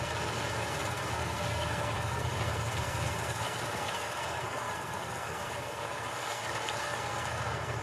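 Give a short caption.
New Holland combine harvester running steadily while cutting standing wheat: a continuous engine drone mixed with the whirr of the header and threshing machinery.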